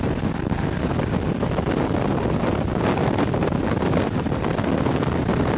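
Inside the cabin of a 2006 BMW E46 M3 at track speed: the car's straight-six engine and road noise under way, heavily overlaid by loud wind buffeting on the microphone.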